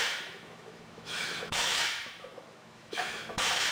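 A lifter's hard, forceful breathing while set over an axle bar before the pull. He takes three rounds of breaths about two seconds apart, each a softer breath followed by a sudden sharp blast that trails off.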